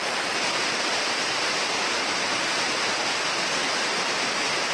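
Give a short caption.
Whitewater of a river hole and rapids rushing steadily: a loud, even hiss of churning water that does not let up.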